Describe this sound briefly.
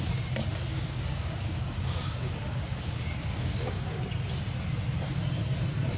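Outdoor ambience.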